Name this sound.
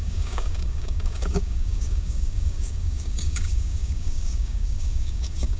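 puzzle pieces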